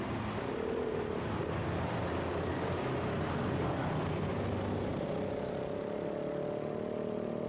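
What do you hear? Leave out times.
Road traffic on a bend: heavy diesel truck engines, including a red Hino cargo truck's, running steadily under load, with cars and motorcycles passing.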